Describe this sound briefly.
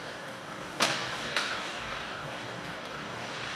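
Ice hockey play in an indoor rink: four sharp clacks of sticks and puck.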